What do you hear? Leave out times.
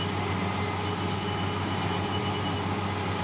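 Heavy diesel road-construction machinery running steadily with a low engine drone.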